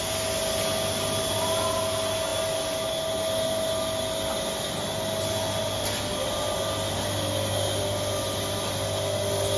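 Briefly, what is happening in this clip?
Steady whir and hum of a PUR glue rolling line for mattress foam running, its conveyor carrying foam sheets, with a few steady tones over a low hum.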